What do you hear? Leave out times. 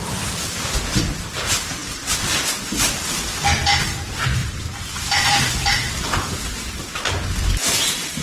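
Dry oat straw rustling and crunching as small square bales are broken open, their twine pulled off and the flakes pulled apart and tossed onto the pen floor, in irregular handfuls.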